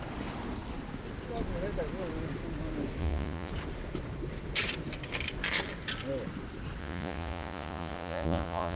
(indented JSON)
{
  "title": "river Mura, near Sladki Vrh, Slovenija - crossing the river, crossing the border",
  "date": "2015-06-03 19:10:00",
  "description": "crossing the river Mura with wooden raft, which is attached to the metal rope, raft moves with flow of the river",
  "latitude": "46.70",
  "longitude": "15.72",
  "altitude": "239",
  "timezone": "Europe/Ljubljana"
}